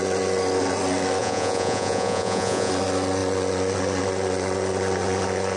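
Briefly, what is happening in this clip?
Portable thermal fogger's pulse-jet engine running at a steady pitch with a loud, even drone while it pumps out fog.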